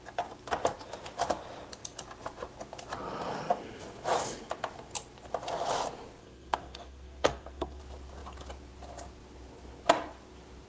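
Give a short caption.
Plastic case latches of a Razer BlackWidow Tournament keyboard being pried open with a flat pry tool: irregular sharp clicks and snaps as the clips let go, with short scraping of the tool along the case seam in between.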